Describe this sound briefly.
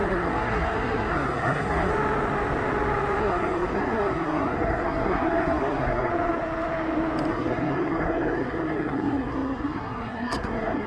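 Bafang BBSHD mid-drive e-bike motor whining under power, its pitch climbing as the fat bike pulls away from a stop.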